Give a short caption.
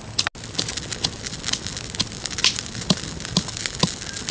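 A pestle pounding red chillies and garlic in a mortar.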